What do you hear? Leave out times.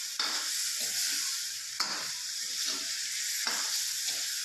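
Beef chunks sizzling steadily as they fry in oil in a wok, with a spoon scraping and knocking against the pan as they are stirred.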